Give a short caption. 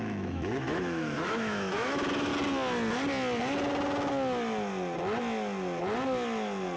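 Midget race car engines revved over and over.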